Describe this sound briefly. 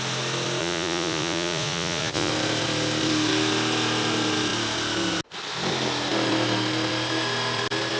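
Corded jigsaw running steadily as it cuts a circle through a wooden board, guided by a homemade pivot jig.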